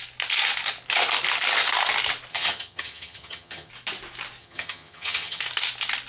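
Plastic wrapper of a trading-card pack being torn open and crinkled by hand, in bursts of crinkling that are densest in the first two and a half seconds and come back near the end.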